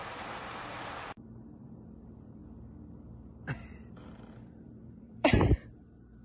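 A loud, steady rushing noise cuts off abruptly about a second in. Near the end a person lets out one loud, sudden cough-like burst, preceded by a short sharp sound and a breathy intake.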